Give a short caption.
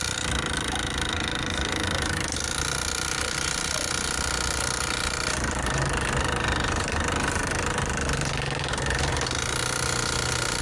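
Printer running through a print job: its motors run steadily with a held whine that shifts in pitch and texture several times as the paper is fed through.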